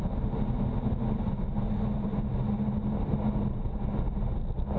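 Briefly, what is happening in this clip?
Motorcycle engine running at cruising speed under wind and road rush.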